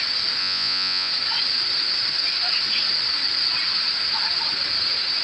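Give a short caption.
Steady high-pitched insect chorus, like crickets, droning without a break.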